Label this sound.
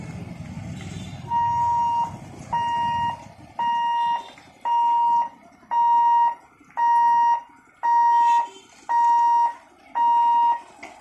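level crossing alarm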